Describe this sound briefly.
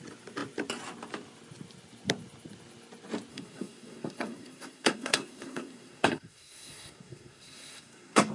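Metal knocking and clanking as an old power-cutter housing is handled and taken apart.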